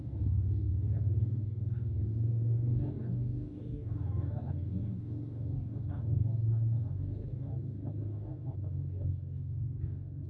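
Steady low rumble of an idling engine, loud and continuous under a man talking.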